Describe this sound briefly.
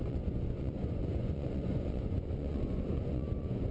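Steady rush of airflow over the microphone of a hang glider in flight.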